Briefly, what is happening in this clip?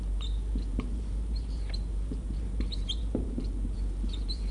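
Whiteboard marker squeaking in short, high chirps with a few light taps while writing on the board, over a steady low electrical hum.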